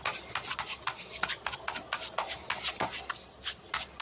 Kneading dough in metal pot
Performed foley recording of a person kneading or mashing corn dough in a metal pot.
Sennheiser 416 into Neve Portico, Reaper.
masa, maiz, amasando, table, pot, metal, olla, foley, hands, recording, knead, kneading, dough